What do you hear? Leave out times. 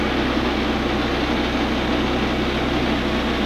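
Woodland Mills HM122 bandsaw mill sawing through a jack pine log: its gasoline engine and blade running under load, loud and steady.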